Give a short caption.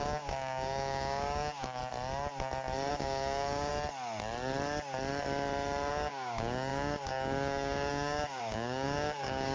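Stihl 070 two-stroke chainsaw ripping a log lengthwise into boards at full throttle.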